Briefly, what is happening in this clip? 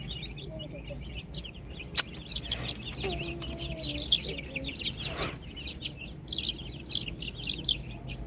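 Chicks peeping continuously, a dense chorus of short high cheeps.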